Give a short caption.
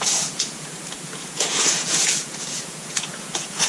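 Cardboard boxes being handled and packing tape on a box being slit with a knife blade: a few short scrapes and rustles and a light click.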